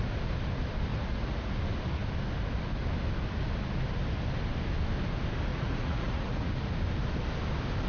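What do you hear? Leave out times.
The Rhine Falls, a large river waterfall, and the churning river below it: a loud, steady rush of falling and turbulent water.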